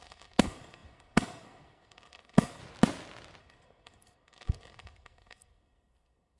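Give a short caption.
Aerial firework shells bursting overhead.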